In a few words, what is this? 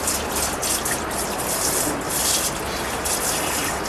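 pouring liquid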